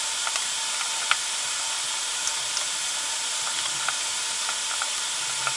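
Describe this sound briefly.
Steady hiss with a few faint steady tones in it, from the recording itself, with faint small clicks scattered through it as jumper wires are handled and pressed into a solderless breadboard.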